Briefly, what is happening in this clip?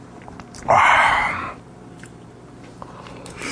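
Close-up eating sounds of soy-marinated raw blue crab: teeth crunching through thin crab shell in many sharp cracks, with wet chewing between them.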